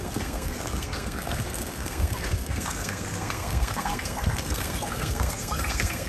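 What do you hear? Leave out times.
Rainwater trickling and dripping under steady light rain, with a hiss of drops and scattered small ticks and low bumps.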